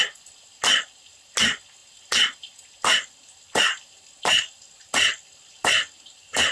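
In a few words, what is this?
hand clap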